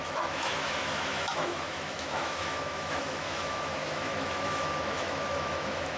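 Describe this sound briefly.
Cauliflower sizzling in a sauté pan over a gas burner, a steady hiss.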